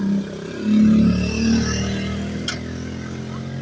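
Motorcycle engine running close by, getting louder about a second in and then slowly fading as the bike passes and slows.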